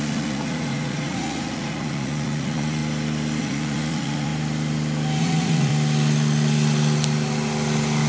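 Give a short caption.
Diesel engine of a Bomag ride-on double-drum asphalt roller running steadily as the roller works back and forth over fresh asphalt.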